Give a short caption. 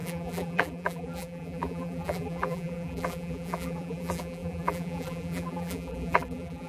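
Chef's knife slicing a green bell pepper into strips on a plastic cutting board.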